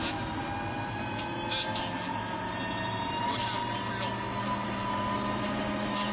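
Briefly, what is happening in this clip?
Onboard sound inside a 2001 Ford Focus WRC rally car at speed on a wet gravel stage: its turbocharged four-cylinder engine pulls hard under a dense wash of tyre and gravel noise.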